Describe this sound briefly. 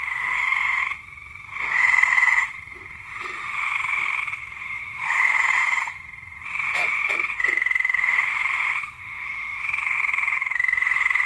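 A chorus of frogs calling.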